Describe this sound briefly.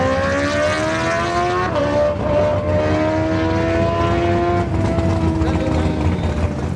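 Sport motorcycle engine accelerating hard through the gears.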